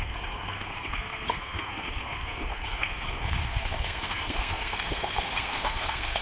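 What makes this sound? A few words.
water splashing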